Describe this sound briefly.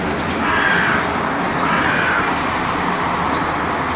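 Yorkshire canary nestlings, about two weeks old, begging.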